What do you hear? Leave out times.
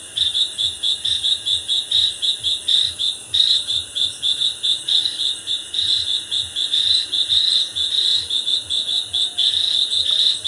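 Crickets chirping at night: a steady, high-pitched chorus of rapid pulses that goes on without a break.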